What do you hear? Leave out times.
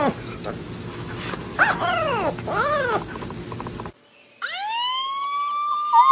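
Husky puppy howling in a long run of rising-and-falling cries, some drawn out, some short, over a steady hum. Before it come a few faint squeaks from a newborn puppy.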